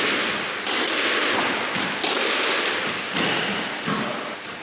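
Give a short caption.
Squash rally: a squash ball is struck by rackets and smacks off the walls and floor. It is a steady run of sharp cracks and thuds, each ringing on in the echo of the enclosed court.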